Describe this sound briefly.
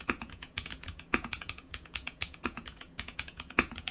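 Typing on an E-White Prophet 60% mechanical keyboard with lubed Alpaca v2 linear switches on a polypropylene plate.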